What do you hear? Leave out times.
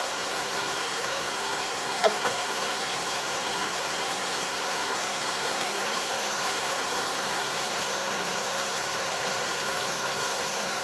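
Farm tractor's engine running steadily under load as it pulls a Kobashi 3 m harrow through a flooded rice paddy, puddling the field.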